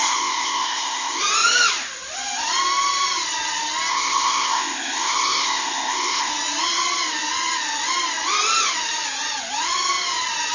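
Small 130 mm FPV quadcopter hovering: a high whine from its motors and propellers, its pitch wavering constantly as motor speed changes, with a sharp rise and drop about one and a half seconds in.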